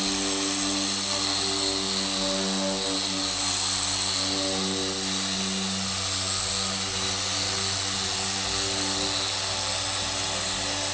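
Electric dual-action car polisher with a foam pad running steadily on the painted bonnet: a constant motor drone with a low hum, starting suddenly just after the opening.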